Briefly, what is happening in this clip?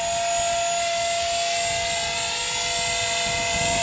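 Blade 300 CFX electric RC helicopter in flight.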